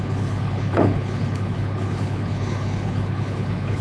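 A silicone spatula stirring a dry, crumbly almond-flour dough in a ceramic bowl, soft scraping over a steady low hum.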